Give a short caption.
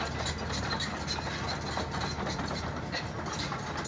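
Caterpillar 330BL excavator's Cat 3306 turbocharged diesel engine running steadily under working load.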